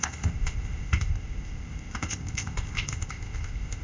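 Computer keyboard typing: a few keystrokes at first, a louder key about a second in, then a quick run of keystrokes in the second half, over a steady low hum.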